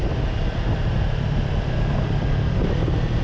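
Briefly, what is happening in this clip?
Kawasaki Ninja 250's parallel-twin engine running through a BEET Japan NASSERT Evolution Type II titanium slip-on muffler.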